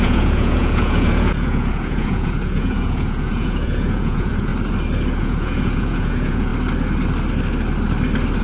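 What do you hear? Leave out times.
Diesel tractor engine running steadily while its mounted reaper cuts wheat.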